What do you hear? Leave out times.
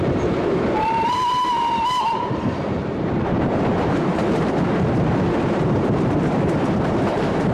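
Steam train running, heard from an open carriage window: loud, steady rumble and clatter of the wheels on the track.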